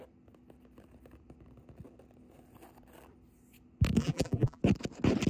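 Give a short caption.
Long fingernails scratching on upholstered chair fabric.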